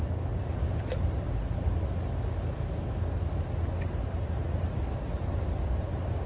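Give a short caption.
Insects chirping in the grass: a fast, steady pulsing trill.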